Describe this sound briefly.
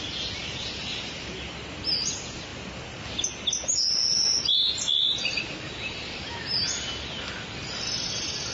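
Bird chirping and short calls at irregular intervals over a steady faint hiss, as in a recorded birdsong ambience.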